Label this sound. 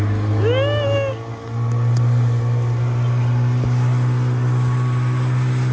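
boat engine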